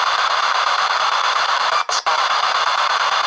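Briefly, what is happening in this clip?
P-SB7 spirit box sweeping through radio stations, played through an external speaker: continuous loud hissing static with a few brief cut-outs.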